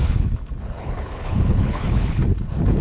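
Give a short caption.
Wind rushing over the camera microphone at skiing speed, a constant heavy rumble.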